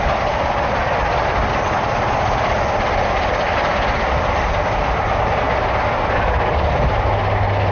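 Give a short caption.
A4 Pacific steam locomotive 60009 working hard with a passenger train, its exhaust a continuous loud rush.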